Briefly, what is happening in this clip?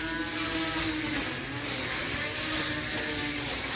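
Cordless battery-powered electric grass trimmer running, its motor whine sagging and recovering in pitch over and over as the spinning blade cuts into thick grass and weeds.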